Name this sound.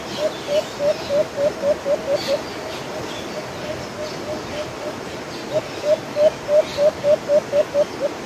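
dove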